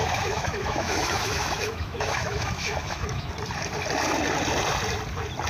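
Water splashing and swishing as a long fishing pole and line are dragged through shallow pond water, over a steady low rumble. The splashing swells about three and a half seconds in.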